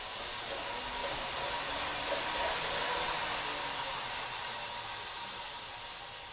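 Kurt Kinetic indoor bike trainer whirring as the bike's rear tyre spins its roller and flywheel. It rises for about three seconds as the rider speeds up past the target speed, then slowly winds down as the bike coasts after pedalling stops: the coast-down run that calibrates the trainer's inRide power sensor.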